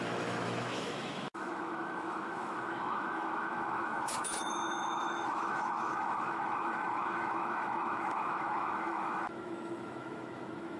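Pool fountain jet splashing for about two seconds. After an abrupt cut comes a steady hum with a siren-like rising tone that repeats about twice a second and stops suddenly around nine seconds in.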